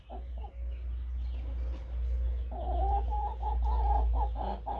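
Chickens clucking: a couple of short clucks near the start, then a quick run of clucks in the second half, over a low steady rumble.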